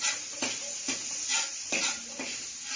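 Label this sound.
wok frying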